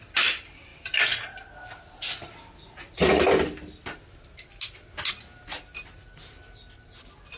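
A run of irregular sharp clicks and knocks, with a louder, longer knock about three seconds in.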